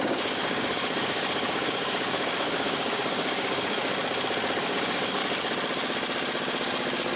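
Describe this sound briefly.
Small boat's engine running steadily under way, with water rushing and splashing along the hull.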